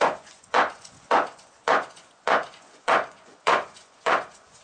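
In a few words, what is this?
hammer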